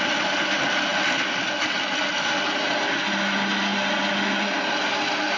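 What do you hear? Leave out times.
Electric grinder running steadily at full speed, grinding whole garam masala spices into powder in its glass jar.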